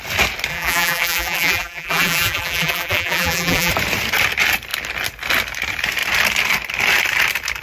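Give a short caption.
Plastic bags and packets of medical supplies crinkling and rustling as they are handled and packed.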